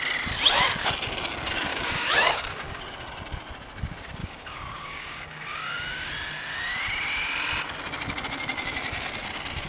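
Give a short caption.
Brushless electric motor of an RC monster truck (FS Racing Victory X, 3000kv) whining as it speeds up and slows, its pitch rising and falling, with tyre noise on asphalt.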